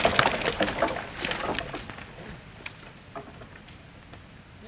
Lithuania, Utena, men cutting a tree
men cutting firewoods
25 October, ~14:00